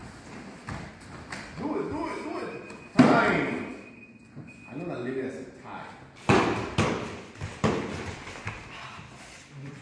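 Taekwondo sparring: kicks thudding against padded chest protectors and bare feet slapping the foam mat, with several sharp thuds, the loudest about three seconds in and three more close together in the second half. Voices are heard between the impacts.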